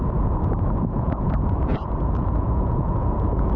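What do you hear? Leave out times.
A car driving on a rain-wet road: steady road and tyre noise, with scattered light ticks at irregular moments.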